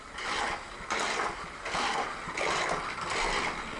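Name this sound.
toy race car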